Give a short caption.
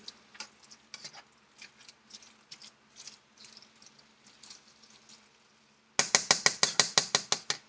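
Spatula stirring and scraping food around a frying pan, with light scattered scrapes and clicks.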